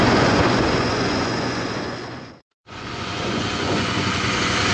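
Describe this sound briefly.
Motorcycle riding noise.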